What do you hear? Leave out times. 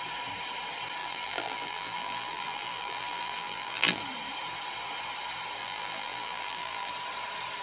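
A steady whir with a constant high whine runs throughout, under scattered sharp clicks and taps as crimped wire connectors are handled and fitted onto a car amplifier's screw terminals.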